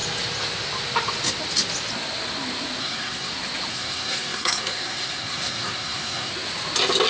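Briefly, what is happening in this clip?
Chickens clucking now and then, over a faint steady high hiss.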